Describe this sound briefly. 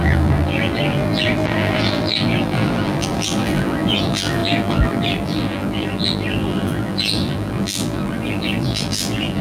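Pet budgerigars chirping: short, sharp calls scattered irregularly, bunching into quick runs at times, over a steady low hum.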